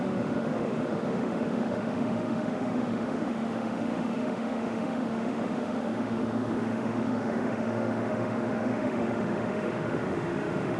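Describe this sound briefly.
Pilatus PC-12 single-engine turboprop heard from inside the cockpit in level cruise: a steady low propeller and engine drone with a hum over it, unchanging throughout.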